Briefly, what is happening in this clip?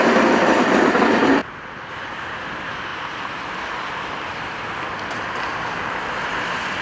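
A CKD Tatra T4D-C tram coupled with a trailer car rolls past close by: steady steel-wheel-on-rail running noise with a faint whine that slides in pitch.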